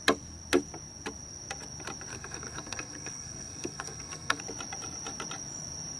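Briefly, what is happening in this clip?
A steady, high-pitched insect drone, like crickets or cicadas.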